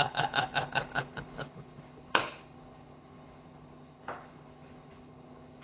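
A man's laugh, a rhythmic ha-ha-ha that fades out within the first two seconds. It is followed by a single sharp knock with a short ring about two and a half seconds in, and a fainter knock near four seconds, over a steady low room hum.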